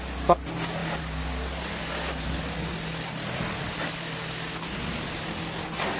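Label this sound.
carpet cleaner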